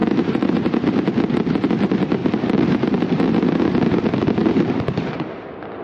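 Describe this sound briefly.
Spirit of 76 30-shot fireworks cake firing glittering comets to heavy hammer: a rapid, dense barrage of loud bangs and crackling over a rumbling roar.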